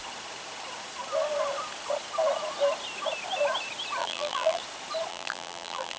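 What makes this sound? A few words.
hounds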